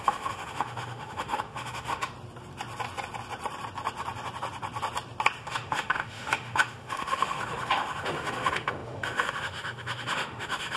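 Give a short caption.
Hand-sanding a cracked black plastic motorcycle body panel from an Italika 125Z with a sheet of sandpaper: quick, repeated rasping strokes that roughen the plastic so the fiberglass repair will bond.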